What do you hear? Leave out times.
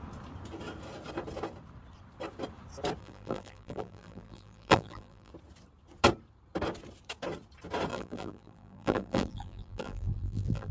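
Steel pry bar working the rolled edge of a 1950 GMC pickup's bed rail open.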